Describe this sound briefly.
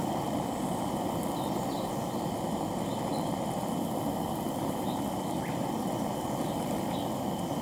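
Steady rushing noise with a faint steady hum and scattered bird chirps.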